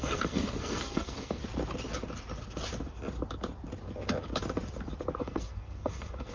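Small irregular clicks, taps and scrapes of hands pushing a crimped spade terminal onto the pin on the back of an accessory socket in its plastic housing.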